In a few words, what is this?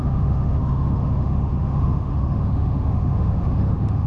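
truck engine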